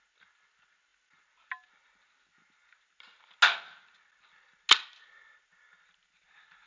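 Paintball marker firing two shots about a second apart, each a sharp crack with a short ring-off, after a light click a couple of seconds earlier.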